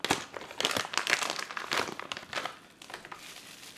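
Clear plastic packaging bag crinkling as it is handled and pulled open by hand: a dense run of crackles for most of the first three seconds, then fainter.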